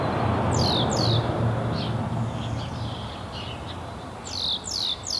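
European greenfinch singing: a fast trill just at the start, then quick falling whistled notes in twos and threes, about half a second in and again near the end. A low steady background rumble runs under it.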